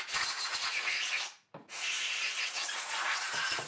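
Compressed-air blow gun blowing carb cleaner off a TH400 transmission pump half: two long blasts of air, the first about a second and a half, the second about two seconds.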